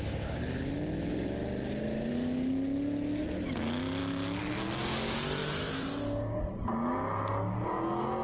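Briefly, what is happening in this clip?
Modified Chevrolet Camaro ZL1's supercharged V8 running alongside in repeated rising and falling revs as the cars roll.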